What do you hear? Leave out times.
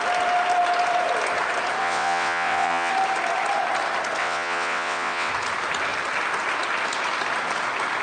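Live audience applauding, a steady patter of many hands clapping.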